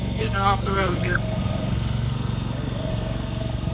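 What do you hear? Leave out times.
A vehicle engine running steadily.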